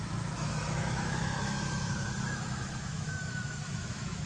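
A steady low engine rumble. Two faint, thin high tones come in over it, one from about a second in and a shorter one past three seconds.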